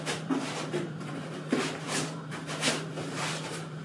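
Polystyrene foam packing scraping and rustling against the resin printer as it is pulled out of the block, in a handful of short scrapes, over a steady low hum.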